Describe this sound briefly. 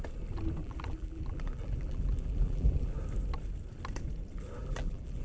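Mountain bike descending a rough dirt trail covered in dry leaves: a constant rumble of tyres and frame over the ground, with rattles and knocks from the bike as it hits rocks and roots.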